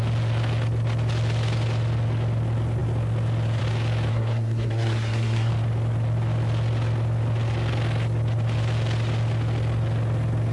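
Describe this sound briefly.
Airplane engine drone heard inside the cabin in flight.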